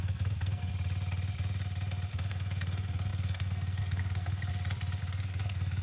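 YCF pit bike's single-cylinder four-stroke engine running steadily at idle, with a fairly regular metallic ticking over it. The owner suspects the ignition, though the bike runs, starts and shifts fine.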